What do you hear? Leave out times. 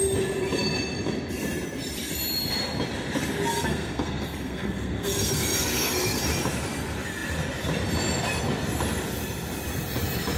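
Loaded freight train of railroad tank cars rolling past close by: a steady rumble of steel wheels on rail, with short high-pitched wheel squeals coming again and again throughout.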